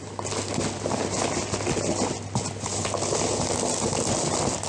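Plastic courier mailer bag crinkling and rustling as a gift-wrapped present is slid out of it, with many small irregular crackles and taps.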